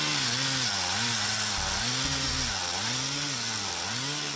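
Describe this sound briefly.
Chainsaw cutting wood.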